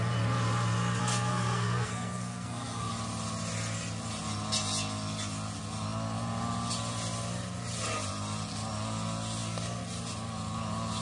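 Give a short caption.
Brush cutter engine running steadily as it cuts grass.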